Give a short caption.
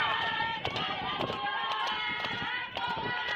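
Many young women's voices at once, loud and overlapping, with hand claps scattered through.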